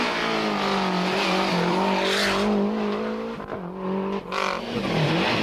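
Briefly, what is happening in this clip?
Lancia Delta Group A rally car's turbocharged four-cylinder engine driven hard on a stage, its pitch repeatedly rising and falling as the driver accelerates, shifts and lifts, with a couple of short sharp bursts of noise.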